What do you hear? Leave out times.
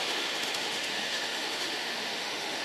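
Model trains running on metal track: a steady rolling rattle of wheels and cars with a thin electric-motor whine.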